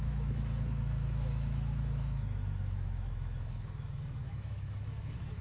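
Diesel engine of heavy construction machinery running, a loud low drone whose note and level drop slightly about two and a half to three and a half seconds in.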